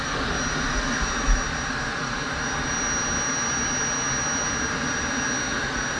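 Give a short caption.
A power tool's electric motor running steadily with a rushing hiss and a constant high whine.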